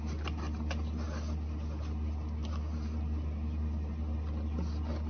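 Scissors cutting through packing tape on a cardboard parcel: a few sharp snips and rustles over a steady low hum.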